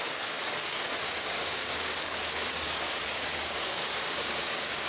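Steady rain falling outdoors, an even hiss with no breaks.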